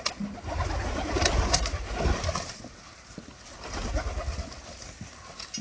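White doves cooing, with a few sharp taps.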